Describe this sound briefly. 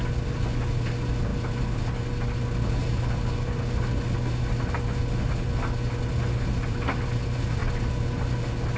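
Commercial coin-op tumble dryer running: a steady low hum with a faint higher tone above it and scattered light ticks.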